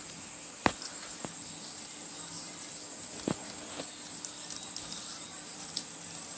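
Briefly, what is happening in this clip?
Scissors cutting a sheet of green paper: short, crisp snips at irregular intervals.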